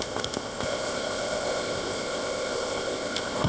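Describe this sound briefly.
Irregular clicks and knocks of footsteps on rocks and scuba gear clinking as divers carrying tanks climb down a rocky trail, over a steady rushing of river water.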